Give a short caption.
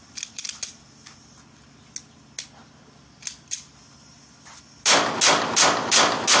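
A pistol handled with a few sharp metallic clicks while it is loaded.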